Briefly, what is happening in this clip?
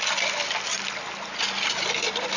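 Stream water splashing and trickling in irregular bursts, with scattered sharp clicks.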